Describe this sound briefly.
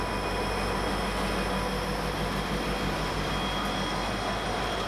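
Class 59 diesel locomotive 59201, its EMD two-stroke V16 engine running under power as it hauls a train past, with the coaches rolling by behind.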